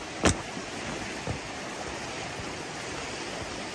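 Steady rushing of nearby falling water, with one sharp knock about half a second in and a few faint thumps.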